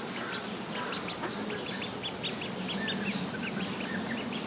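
A group of ducklings peeping faintly: a steady stream of short, high peeps, several a second, overlapping one another.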